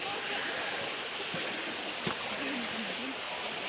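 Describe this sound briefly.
Steady rushing of a stream's flowing water.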